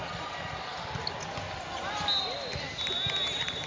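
Volleyball rally in a gym: the ball struck by hands and arms in a few sharp hits, with voices of players and spectators throughout.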